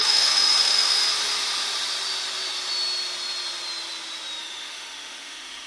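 A Harbor Freight electric die grinder's brushed motor runs free on a homemade dimmer-switch speed control. Its high whine holds for about a second and a half, then falls steadily in pitch and loudness as the speed is dialed down.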